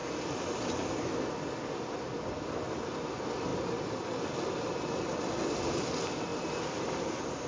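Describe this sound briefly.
Liebherr R 980 high-reach demolition excavator at work: steady heavy machine and hydraulic noise with a grinding, rail-like scrape.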